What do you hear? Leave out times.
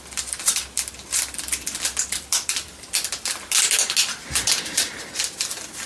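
Handling of plastic comic bags and a sheet of sticker seals: scattered light crinkling and clicking as a seal is peeled off its backing.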